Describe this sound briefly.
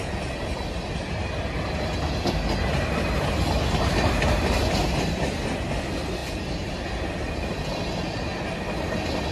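Covered hopper cars of a CSX grain train rolling past close by: a steady rumble with the wheels clacking over the rail joints, swelling and easing a little as the cars go by.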